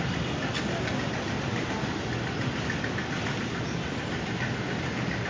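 Steady street traffic noise with a low, even engine hum from vehicles running nearby.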